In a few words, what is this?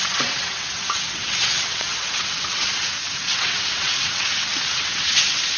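sizzling meat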